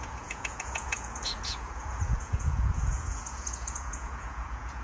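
A few faint, short high chirps and ticks from a young Eurasian blue tit perched on a hand, with a low rumble about two and a half seconds in.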